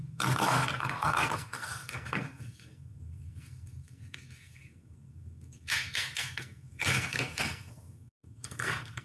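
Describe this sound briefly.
Hollow plastic toy fruit and vegetable pieces clattering against each other and a plastic basket as they are picked up and handled, in several short bursts of clicks and knocks with quiet between.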